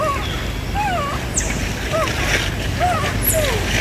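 Baby macaque giving a string of short, squeaky whimpering calls, each rising and falling in pitch, about one or two a second.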